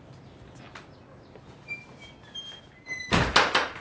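A wooden front door swung shut, with a short squeak just before it closes with a thunk about three seconds in. Faint small clicks and squeaks come before it.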